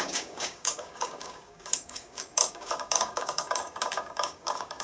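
Quick irregular metallic clicks and clinks of steel clamping parts being set and shifted on a brake disc lying on a milling machine table, with a faint high ring hanging after some of the taps.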